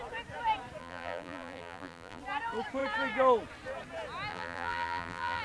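Voices shouting and calling across an outdoor soccer field, too distant to make out words. The loudest calls come about two and a half to three and a half seconds in, followed by several high, rising shouts near the end.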